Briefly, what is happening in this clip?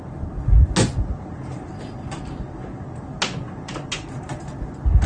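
Cats batting at dangling toys on a carpeted cat tree: scattered light taps and clicks.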